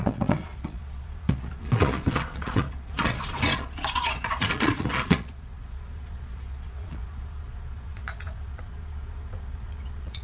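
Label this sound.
glassware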